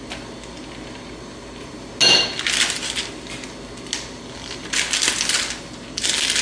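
A spoon clinks once against a glass bowl about one and a half seconds in, then a zip-top plastic bag crinkles in stretches as it is handled and sealed shut.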